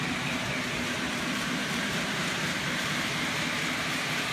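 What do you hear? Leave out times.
Model train running along a shelf layout.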